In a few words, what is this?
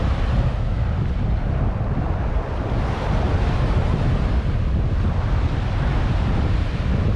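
ocean waves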